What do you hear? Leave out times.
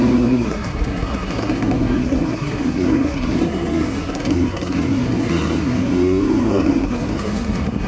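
Motorcycle engine running under way, its pitch repeatedly rising and falling with the throttle, over a steady rushing noise.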